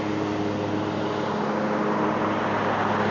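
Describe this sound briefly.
Steady motor-vehicle noise.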